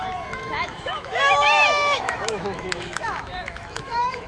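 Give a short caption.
People shouting across an outdoor soccer field during play.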